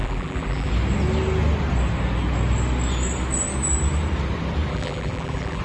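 Outdoor street ambience: a steady low rumble with a few faint bird chirps.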